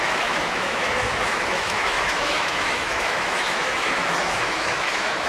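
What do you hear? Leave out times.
Concert hall audience applauding.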